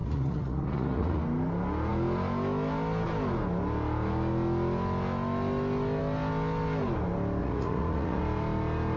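Race truck's engine at full throttle on a drag-strip pass, heard from inside the cab. It climbs steadily in pitch, drops sharply at two upshifts, about three seconds in and again about seven seconds in, and climbs again after each.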